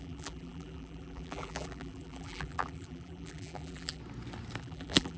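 Cellophane shrink-wrap on an album box crinkling and crackling as it is picked at and peeled, in scattered small clicks with the sharpest about four and a half seconds in.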